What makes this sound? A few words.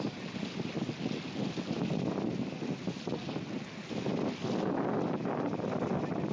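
wind and waves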